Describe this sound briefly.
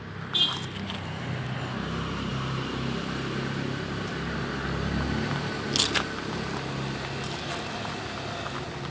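A motor vehicle passing.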